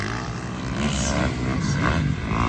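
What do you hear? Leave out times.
Motocross dirt bike engines revving hard, their pitch rising and falling again and again as the throttle is opened and closed on the track.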